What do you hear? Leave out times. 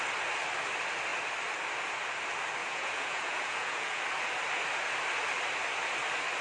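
Steady rain, an even hiss with no separate drops or changes.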